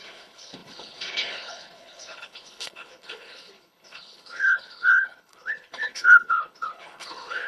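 A person whistling a short run of clear notes, some of them sliding in pitch, starting about halfway through; faint outdoor noise before it.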